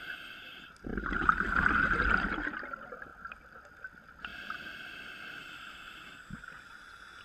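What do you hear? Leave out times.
Scuba diver breathing through a regulator underwater.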